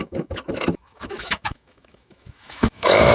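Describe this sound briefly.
Scattered knocks and clicks of hands working on a steel spare wheel, with two faint high beeps.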